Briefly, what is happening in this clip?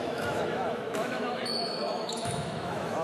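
Indoor basketball game in a large, echoing gym: the ball bouncing on the hardwood court, many short high sneaker squeaks, and players calling out indistinctly.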